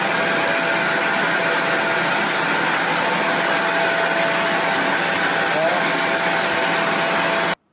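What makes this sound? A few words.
machinery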